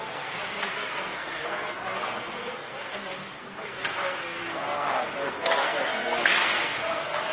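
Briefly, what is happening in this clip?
Ice hockey play: sharp clacks and knocks of sticks and puck, some against the boards, over indistinct shouting from players and spectators.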